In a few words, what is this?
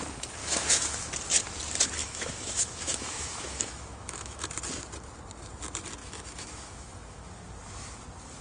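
tearing fibres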